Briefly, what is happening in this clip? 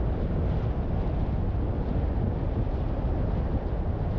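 A car driving, heard as steady, low road and wind noise from the tyres and airflow.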